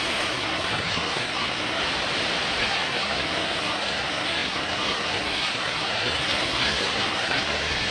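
Latourell Falls, a tall plunge waterfall, with water rushing in a steady, even noise that does not change.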